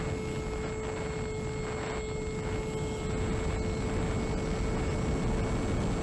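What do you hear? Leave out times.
Brushless electric motor and propeller of an RC flying wing running at steady throttle, a constant whine heard from a camera mounted on the wing, over a heavy rush of wind on the microphone.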